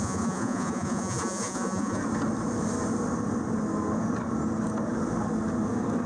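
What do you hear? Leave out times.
Heavy logging machine working a Rotobec grapple saw: the engine and hydraulics run hard and steady while the saw cuts through stumps and logs.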